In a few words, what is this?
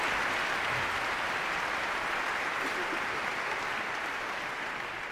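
applause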